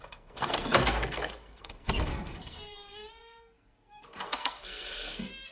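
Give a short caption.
An old wooden door's knob rattles and turns.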